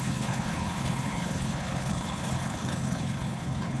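Wheel Horse garden tractor engines running steadily as the tractors drive past.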